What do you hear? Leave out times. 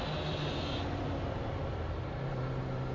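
Kawasaki ZX-9R inline-four engine heard from an onboard camera under heavy wind rush.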